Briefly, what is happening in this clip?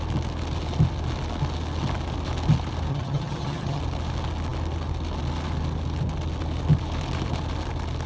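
Rain falling on a car's windshield and body, heard from inside the cabin over the steady low hum of the idling engine.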